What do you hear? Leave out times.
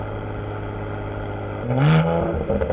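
Modified BMW Z4's exhaust as it drives hard.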